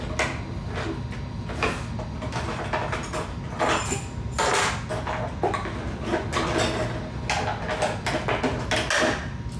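Unpacking a cardboard box of door-lock hardware: cardboard and plastic packaging rustling, with small clicks and knocks of metal parts. There is a louder clatter about halfway through and another near the end.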